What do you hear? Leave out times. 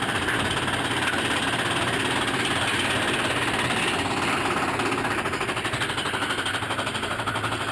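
Mine-train roller coaster cars rattling and clattering along the track at speed, a rapid continuous rattle with a rushing noise over it.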